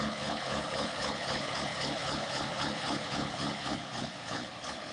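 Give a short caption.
Pro field-class pulling tractor's engine running loud at idle.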